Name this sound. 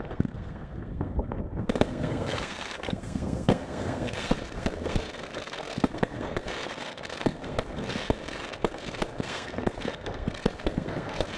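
fireworks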